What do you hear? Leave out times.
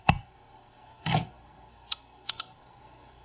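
Roll pin being driven into a 200-4R automatic transmission valve body with a pin driver.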